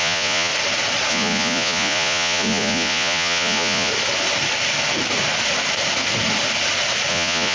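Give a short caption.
Chicken breast pieces and dried oysters sizzling steadily as they dry-fry without oil in an aluminium pot.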